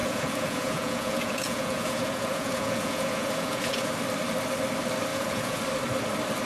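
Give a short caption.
Ground meat frying and sizzling in a steel frying pan on the forge coals, over a steady mechanical hum. A few sharp clicks of the stirring utensil against the pan.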